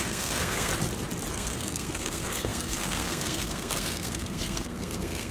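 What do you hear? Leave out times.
Crackly rustling of hands in plastic gloves dredging raw chicken strips in dry flour on a steel tray.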